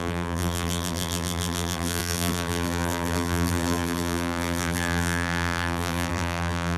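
Knife cutting and scraping through car-tyre rubber, with some fine rapid clicking high up early on, over a steady background noise.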